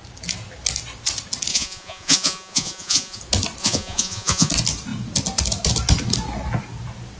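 Typing on a computer keyboard: a run of quick, irregular keystrokes that stops about six and a half seconds in, followed by two single clicks.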